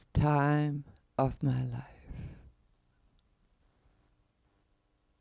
Sound effects > Human sounds and actions
For free. I think i could do this.